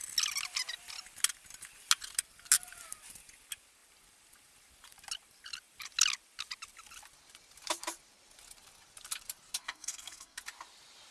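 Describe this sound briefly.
Hand tools and steel clicking, clanking and scraping irregularly against a BMW E30 limited-slip differential casing.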